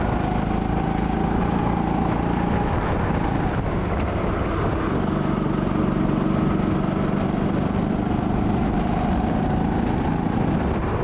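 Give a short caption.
Go-kart engine running hard under load, heard up close from the driver's seat, its pitch drifting up and down with the throttle through the corners.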